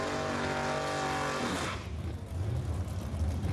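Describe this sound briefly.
Willys coupe gasser drag car's engine revving hard through a burnout with its rear tyres spinning, pitch climbing and falling.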